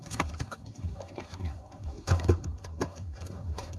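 Scattered light knocks and clinks of shells and metal bowls being handled at a barbecue, over a low rumble; the loudest knocks come about two and a half seconds in.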